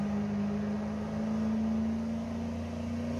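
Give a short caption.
Diesel pickup truck engine running hard under load as it drags a weight-transfer pulling sled.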